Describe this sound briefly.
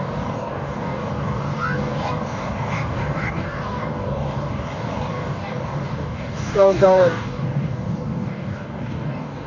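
Beach ambience: scattered voices and calls of people in and around the water over a steady background rumble with a constant hum.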